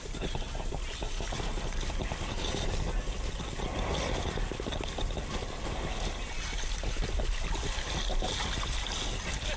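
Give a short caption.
Underwater sound muffled by a GoPro's waterproof housing.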